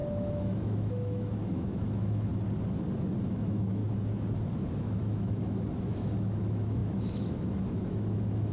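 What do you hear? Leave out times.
Steady engine noise inside a jet airliner's cabin, a constant low hum over a rushing background that neither rises nor falls.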